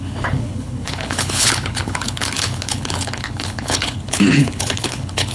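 Plastic soft-bait packet crinkling as it is handled, dense fast crackles starting about a second in, with a short low sound about four and a half seconds in.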